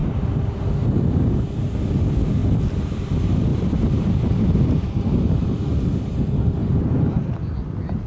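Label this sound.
car engine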